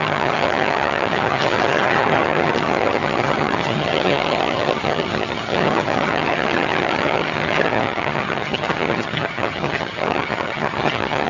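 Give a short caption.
Heavy rain pouring onto a wet paved path, a dense steady hiss, with the occasional slap of sandal footsteps on the wet ground.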